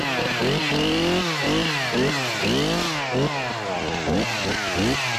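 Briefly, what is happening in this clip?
Handheld two-stroke saw engine running and revving up and down again and again as it cuts brush and small trees.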